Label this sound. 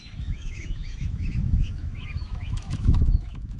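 birds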